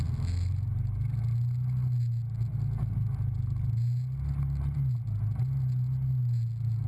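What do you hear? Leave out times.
Off-road vehicle engine running under load on a rough trail, its pitch rising and falling with the throttle.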